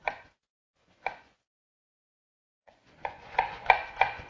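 Chef's knife slicing a red onion on a wooden cutting board, each cut a short knock of the blade on the board. Two cuts come in the first second and a half, then a pause, then a quick run of cuts, about three a second, over the last second and a half.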